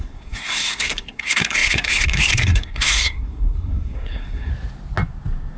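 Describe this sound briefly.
Wooden ramrod rasping down the bore of a .50 calibre Thompson Center Hawken flintlock rifle, forcing a cloth-patched round ball down onto the powder in two long strokes.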